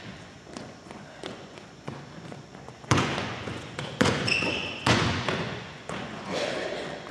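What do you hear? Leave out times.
Basketball bouncing on a hardwood gym floor during dribbling and passing.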